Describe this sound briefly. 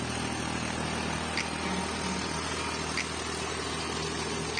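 Mahindra 40 hp tractor's diesel engine running steadily under load as it drives a rotavator through flooded paddy mud.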